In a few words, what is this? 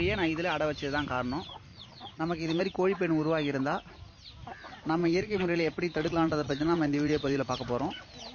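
chicken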